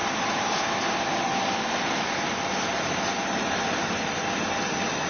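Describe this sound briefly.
ERNST PLUTON deburring machine running as it grinds the burr off a 10 mm metal plate.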